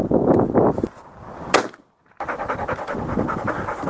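A single shotgun shot about one and three-quarter seconds in, sharp and loud, over a rough rumble of wind on the microphone. The sound cuts out completely for about half a second just after the shot, then the wind rumble returns.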